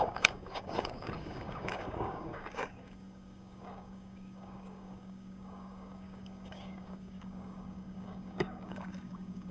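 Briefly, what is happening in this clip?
A hooked bass splashing at the surface as it is played alongside a kayak and netted, with scattered knocks of gear on the hull.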